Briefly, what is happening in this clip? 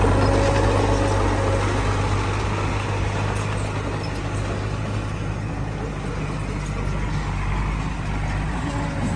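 Diesel engine of a Komatsu D20P bulldozer running steadily at work, its level swelling and easing.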